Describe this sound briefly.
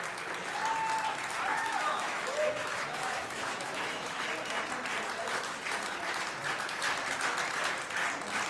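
Concert audience applauding steadily, with a few voices calling out from the crowd early on.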